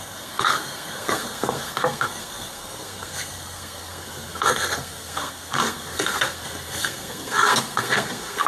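Hands working embroidery thread around a flat cord on a hardboard clipboard: short, scattered rustles and scuffs as thread is passed and pulled tight into square knots.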